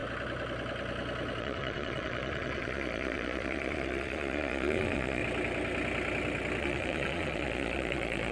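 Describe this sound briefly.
Mahindra tractor's diesel engine running steadily under load as it pulls a seed-drill planter.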